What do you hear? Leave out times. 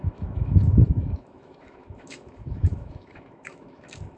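Eating sounds.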